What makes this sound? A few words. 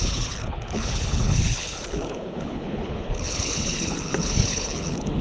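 fishing reel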